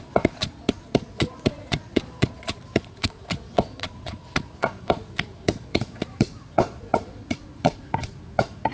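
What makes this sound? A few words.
mortar and pestle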